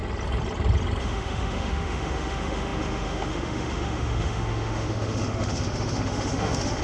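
New Holland compact tractor's diesel engine running steadily as the tractor drives in, carrying a load on its loader forks.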